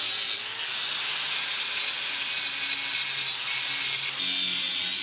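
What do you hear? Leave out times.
Angle grinder with an abrasive cut-off wheel cutting through steel, grinding steadily throughout. The motor's whine sags and recovers several times as the wheel bites into the metal.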